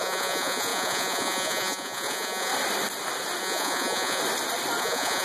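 Swimmers splashing through freestyle strokes in an indoor pool: a steady, even wash of water noise.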